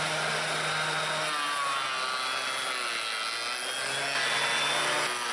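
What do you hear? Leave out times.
Electric woodworking machines cutting driftwood: a benchtop jointer-planer planing a log.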